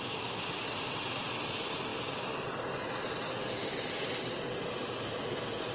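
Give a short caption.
Single-engine skydiving jump plane running on the ground during a quick turnaround, a steady even engine noise with a faint steady whine in it.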